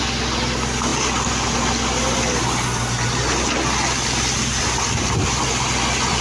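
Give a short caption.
Concrete pump's diesel engine running steadily, with a few short knocks and scrapes from tools working the wet concrete.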